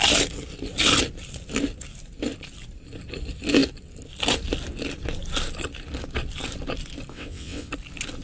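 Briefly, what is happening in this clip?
Close-miked eating: crunchy bites and wet chewing of food.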